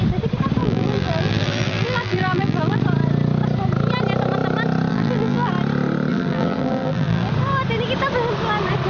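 A motorbike engine running close by, rising in pitch over the first two seconds, then holding steady before cutting off about seven seconds in.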